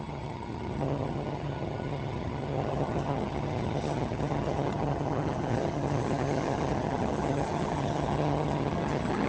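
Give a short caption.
Diesel freight locomotive approaching.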